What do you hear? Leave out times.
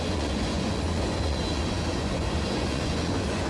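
Freight train cars, gondolas and open hoppers, rolling past: a steady rumble of steel wheels on rail with clickety-clack over the rail joints.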